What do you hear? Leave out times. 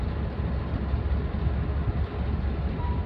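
Diesel locomotive's engine idling with a steady low rumble while it is turned on the roundhouse turntable. Four short hisses of released air break through.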